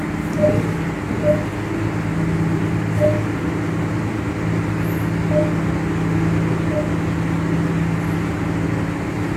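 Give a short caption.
Steady low mechanical hum with a few faint clicks and knocks.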